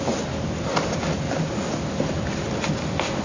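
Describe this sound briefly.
24-day-old beagle puppies shuffling and crawling over each other on a towel over newspaper: faint rustling with scattered soft taps and clicks.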